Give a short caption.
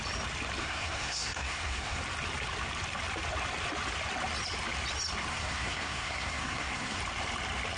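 Water trickling steadily into a muddy rock pool. Short splashes and taps come now and then as macaques dip their hands into the water.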